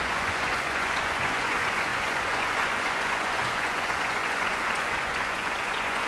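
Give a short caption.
Concert audience applauding.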